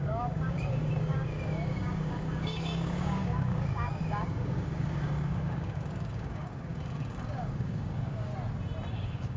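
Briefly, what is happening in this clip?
Street noise: people talking in the background and motorcycles passing, over a steady low rumble.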